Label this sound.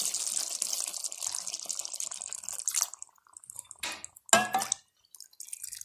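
curry pan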